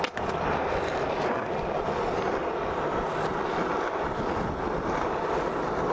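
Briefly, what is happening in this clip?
Skateboard wheels rolling over pavement.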